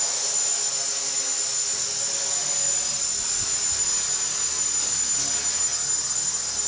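GAUI 330XS quadcopter's electric motors and propellers running steadily with a high whine and hiss as it hovers low.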